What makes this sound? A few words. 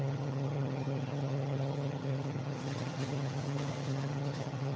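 exhaust fan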